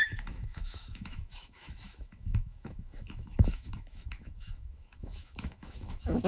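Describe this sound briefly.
Papillon puppies play-fighting.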